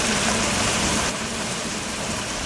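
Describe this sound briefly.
Steady sizzling hiss of food cooking in a steel pot.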